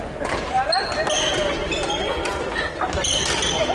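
Badminton rackets hitting shuttlecocks with sharp short cracks, the loudest about a second in, and sports shoes squeaking on a wooden gym floor, with voices in the background of a large, echoing hall.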